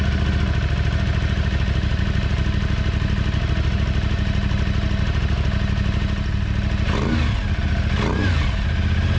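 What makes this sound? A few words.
motorcycle exhaust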